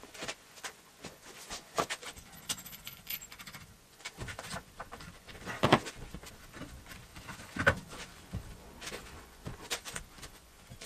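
Hand work fitting a drive belt onto a CVT clutch: irregular light metal clicks and clinks, with two louder knocks about five and a half and seven and a half seconds in.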